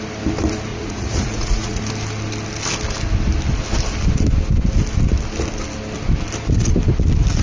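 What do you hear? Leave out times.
Plastic bag wrapping crinkling and cardboard rustling as a packed mixer-grinder jar is handled and lifted out of its box.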